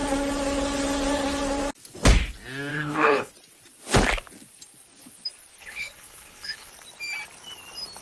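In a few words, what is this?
fly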